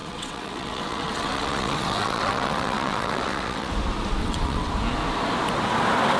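A minivan driving along the road toward the listener, its tyre and engine noise building steadily and loudest near the end as it comes close.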